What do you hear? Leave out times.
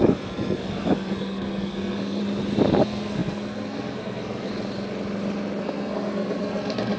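Scania V8 diesel pulling truck hauling a weight sled under full load.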